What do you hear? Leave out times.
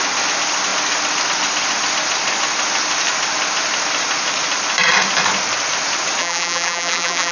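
Plantain slices frying in hot oil in a nonstick frying pan: a steady sizzle. A slotted spatula knocks against the pan a few times.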